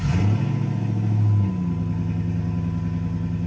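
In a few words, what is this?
car engine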